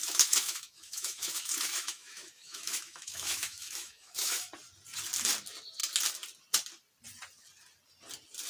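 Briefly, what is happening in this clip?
Hands washing banana leaves in a metal pot of water: irregular splashing and rustling of wet leaves.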